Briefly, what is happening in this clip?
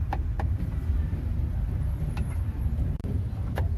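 Roadside street ambience: a steady low rumble of road traffic.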